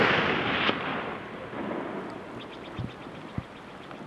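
Rolling report of a long-range rifle shot echoing back off the hillsides, loud at first and dying away over a few seconds. A sharper crack comes about a second in, and two faint knocks near the end.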